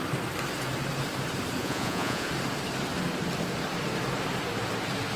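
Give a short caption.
Model trains running on the layout: a steady rumble and clatter of small wheels on the rails with electric motor hum.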